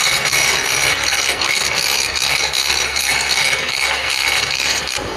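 Chairlift machinery running with an even, rhythmic clacking about three times a second, which cuts off suddenly near the end.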